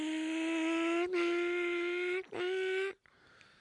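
A man's voice imitating a motorcycle engine at speed: one held, slowly rising tone that dips briefly about a second in, breaks off, and comes back a little higher before stopping about three seconds in.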